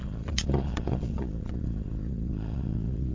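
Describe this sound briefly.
A flounder being handled out of a landing net on a kayak.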